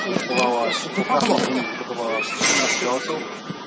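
Football players shouting and calling to each other during play, with two sharp thuds about one and a half seconds in, typical of the ball being kicked.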